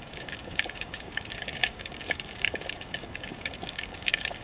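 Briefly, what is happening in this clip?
Underwater sound picked up by a GoPro in its waterproof housing: a steady, dense crackle of tiny clicks, with a few sharper, louder clicks scattered through.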